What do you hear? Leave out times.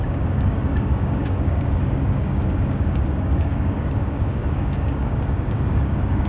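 Steady low rumble of a car on the move, heard from inside the cabin: engine and road noise, with a few faint clicks.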